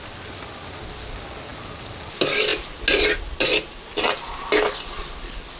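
A ladle stirs soft-cooked papaya cubes in a clay pot, about five quick scraping strokes starting about halfway through.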